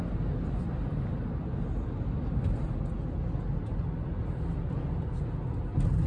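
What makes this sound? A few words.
car interior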